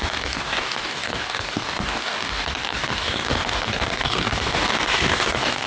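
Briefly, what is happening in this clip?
Steady rain falling, with many single drops heard as sharp ticks and a few low thuds.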